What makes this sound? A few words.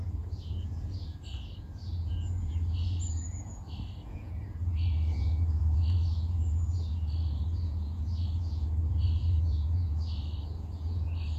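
baby birds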